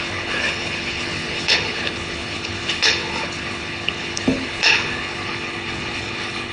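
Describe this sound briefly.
Metal knitting needles clicking against each other as stitches are worked.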